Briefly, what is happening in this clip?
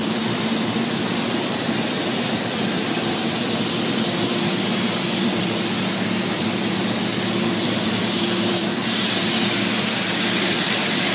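Steady, loud industrial noise of an automatic overlay (hardfacing) welding rig running on a mill grinding table, with a steady low electrical hum underneath.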